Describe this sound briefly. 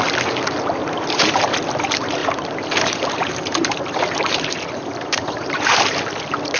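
Wind and water noise around a small wooden fishing boat at rest, with scattered small clicks and knocks.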